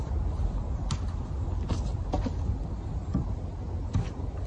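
A few faint, scattered clicks and knocks, about five in all, the loudest two near the end, over a low steady rumble.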